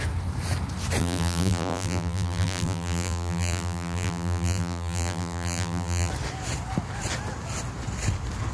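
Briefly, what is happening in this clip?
Footsteps of someone walking over grass and a rubber running track.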